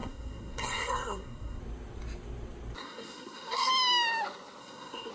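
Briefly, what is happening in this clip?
A cat meowing.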